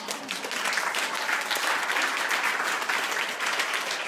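A small group of people applauding, with many hands clapping at once.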